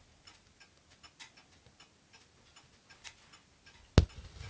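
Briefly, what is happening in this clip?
Soft, sharp taps and pops of an embroidery needle piercing fabric stretched tight in a hoop while split back stitches are worked, with the thread drawn through after each.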